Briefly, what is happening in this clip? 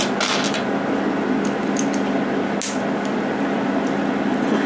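Loose plastic Lego pieces clicking and clattering as a hand rummages through a pile of them on a table.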